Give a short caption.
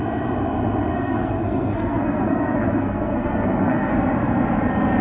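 Aircraft engine drone overhead, a steady rumbling noise growing slowly louder.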